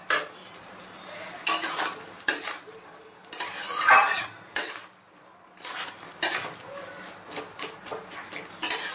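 Flat metal spatula scraping and knocking against a metal karai as chopped snake gourd, onion and chillies are stirred and mixed, in irregular strokes about a second or two apart.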